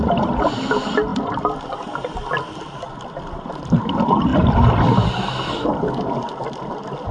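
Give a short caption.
Scuba regulator breathing recorded underwater: a continuous low gurgle of bubbles.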